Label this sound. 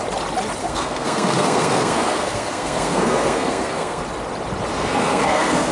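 ocean waves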